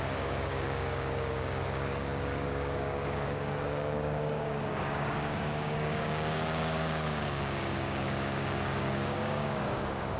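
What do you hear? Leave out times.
Paramotor engine and propeller running steadily in flight, heard close up from the pilot's seat over a rushing hiss.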